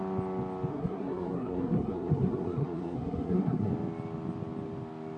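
Federal Signal Model 5 outdoor warning siren sounding a chord of steady tones that sag slowly in pitch and grow quieter. Irregular gusts of wind noise on the microphone come and go over it.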